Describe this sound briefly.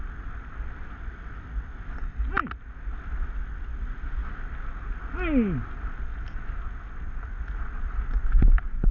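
Wind and tyre rush on a bike pulled by two dogs along a gravel track, with two short calls falling in pitch.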